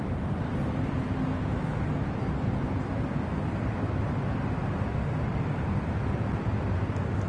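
Steady low rumble of outdoor city street noise, mostly traffic, starting abruptly a moment in.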